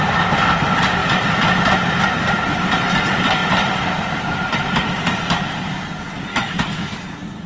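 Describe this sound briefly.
Steam locomotive No. 2999, a GWR Saint class two-cylinder 4-6-0, working a passenger train past: fast exhaust beats.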